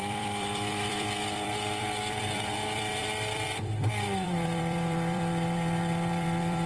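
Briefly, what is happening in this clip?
Car engine under hard acceleration on a racing lap, heard from inside the cabin.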